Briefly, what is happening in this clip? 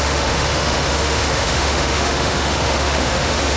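Massey Ferguson 86 combine harvester running steadily while cutting wheat: its engine and threshing machinery make a loud, even drone with a strong low hum, heard from the driver's seat.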